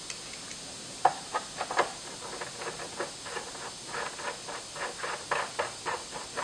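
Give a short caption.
Hand screwdriver turning M6 machine screws through a metal mounting bracket into the back of a flat-screen TV. It makes runs of rapid small clicks and scrapes in several bursts, with short pauses between the screws.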